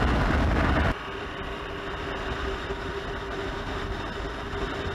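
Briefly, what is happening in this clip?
Motorcycle riding at speed: loud rushing wind and engine noise.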